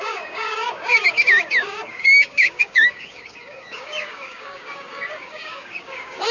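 Crested penguins calling: a chorus of overlapping, wavering braying calls, with a few loud, sharp calls about two to two and a half seconds in. It thins out for a few seconds, then swells into a dense chorus again near the end.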